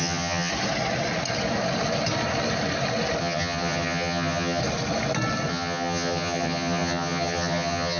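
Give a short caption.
Chicken pieces sizzling and crackling as they fry in hot oil in a karahi, over a steady background roar.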